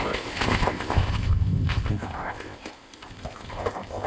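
Water splashing and small irregular knocks around a plastic fishing kayak as a hooked piraputanga thrashes at the surface beside it.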